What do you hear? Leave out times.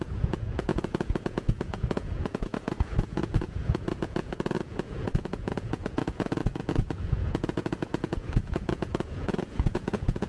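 Fireworks display.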